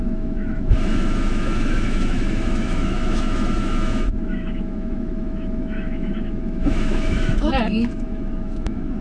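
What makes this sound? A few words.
car wash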